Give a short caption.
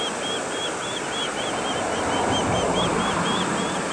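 Ospreys calling in repeated series of short, high chirping whistles over a steady rush of sea surf and wind.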